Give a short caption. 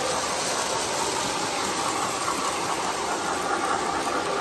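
O gauge model steam locomotive and its freight cars running on three-rail track: a steady rumble and clatter of wheels on the rails.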